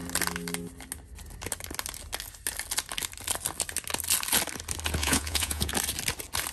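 Foil wrapper of a Pokémon Shining Fates booster pack being torn open by hand, crinkling with a dense run of crackles and rips.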